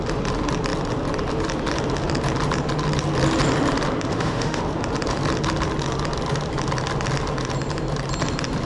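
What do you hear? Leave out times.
Scooter riding through a road tunnel: steady rolling and wind noise with a low hum, echoing off the tunnel walls, with frequent small clicks and rattles.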